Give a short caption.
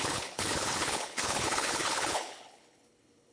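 Pneumatic impact wrench hammering as it tightens a lower control arm mounting bolt on a Mazda CX-5. It runs in two long bursts.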